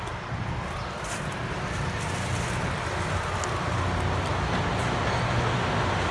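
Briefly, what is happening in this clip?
Rail grinder's diesel engines running steadily as the train approaches, the low hum slowly growing louder.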